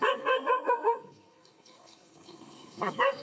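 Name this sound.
dog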